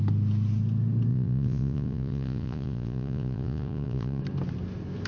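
Car engine and road noise heard from inside the cabin while driving. The engine note holds steady and slowly eases off, with a few sharp clicks at the start and near the end.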